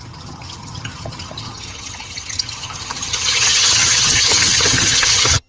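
Tomato and spices frying in a pot, sizzling as they are stirred with a plastic spoon, with scattered light clicks. The sizzle starts just after the beginning, grows louder about halfway through and cuts off suddenly near the end.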